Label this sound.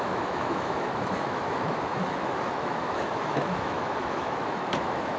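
river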